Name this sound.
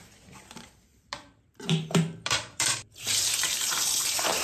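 faucet water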